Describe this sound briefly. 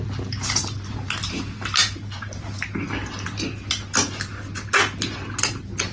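A person eating close to the microphone: chewing and lip smacks with scattered sharp clicks.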